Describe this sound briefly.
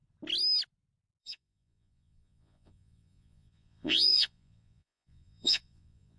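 Slaty-breasted rail calling.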